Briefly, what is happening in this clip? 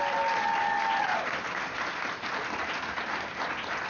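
Audience applauding.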